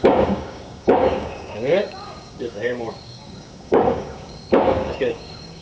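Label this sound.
hammer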